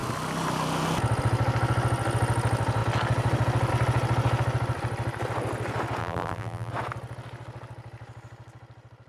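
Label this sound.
motorcycle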